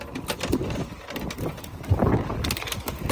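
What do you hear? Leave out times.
Wind buffeting the microphone aboard a fishing boat, with scattered light taps and knocks.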